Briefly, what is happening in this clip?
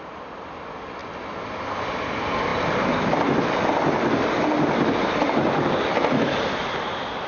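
Double-deck electric passenger train passing through the station at speed.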